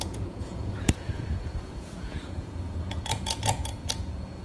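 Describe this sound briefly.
Emerson 1895 ceiling fan running with a steady hum from its motor, which has noisy bearings, while its pull-chain speed switch is clicked.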